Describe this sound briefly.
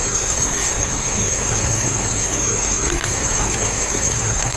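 Steady, high-pitched chirring of insects.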